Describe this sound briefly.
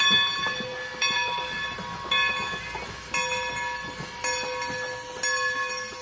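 Baldwin 2-8-0 steam locomotive's chime whistle blowing the grade-crossing signal, long, long, short, long, with steam hissing on the last blast.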